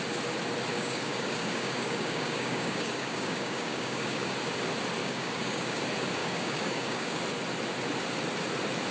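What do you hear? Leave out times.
Steady machinery noise from a robotic box-stacking cell, where powered roller conveyors and a robot arm move stacks of flattened cardboard boxes, with a steady hum and occasional faint clicks.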